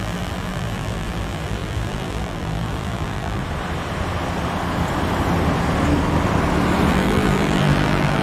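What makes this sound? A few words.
engine noise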